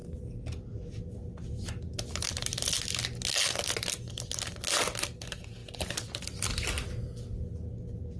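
A foil trading-card pack being torn open by hand: several crinkly tears in quick succession between about one and a half and four and a half seconds in, loudest near the middle, followed by lighter rustling of the wrapper and cards.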